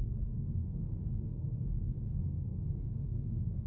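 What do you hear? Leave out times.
Cabin sound of a BMW E90 320i's 2.0 L N46 inline-four with the manual gearbox, driving along at a steady pace: an even low engine drone mixed with tyre and road rumble.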